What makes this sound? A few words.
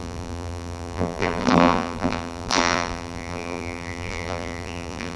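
shower chair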